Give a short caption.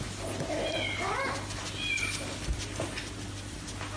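West Highland White Terrier puppies whimpering.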